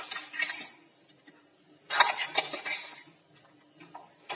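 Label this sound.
steel jar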